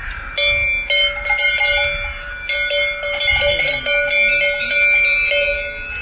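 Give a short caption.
Cowbells on grazing cows' necks clanking irregularly as the cows move, each strike of the clapper ringing on in several steady tones.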